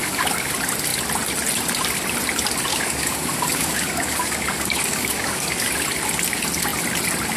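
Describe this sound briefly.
Steady trickling of running water.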